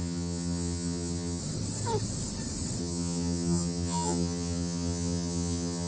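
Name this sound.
insects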